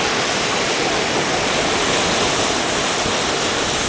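Sea surf breaking on a sandy shore: a steady rushing noise, with wind buffeting the microphone.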